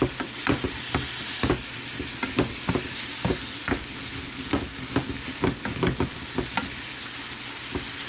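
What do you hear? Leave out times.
Broccoli florets sizzling in butter and garlic in a frying pan, with a wooden spoon stirring them and knocking and scraping against the pan in runs of sharp clicks.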